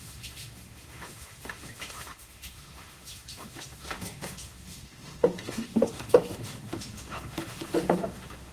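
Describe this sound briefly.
Puppies whining and yipping in short separate bursts.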